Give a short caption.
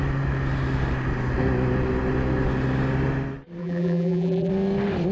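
Yamaha R6's inline-four engine through an Akrapovic full exhaust, cruising at fairly steady revs with a slight rise and fall in pitch.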